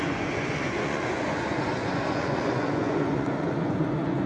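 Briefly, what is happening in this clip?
Jet roar from a formation of nine Hawk jet trainers of the Suryakiran aerobatic team flying past.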